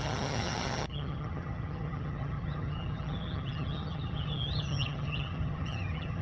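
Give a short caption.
Small songbirds singing, a busy run of short chirps and whistles over a steady low rumble.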